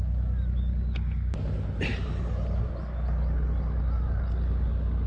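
A motor running steadily with a low, even hum, with a few light clicks over it.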